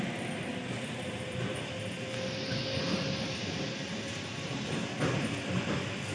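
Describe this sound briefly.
ED4M electric train running between stations, heard on board: a steady rumble of wheels on the track, with scattered knocks and clatter and a faint hum that shifts slowly in pitch.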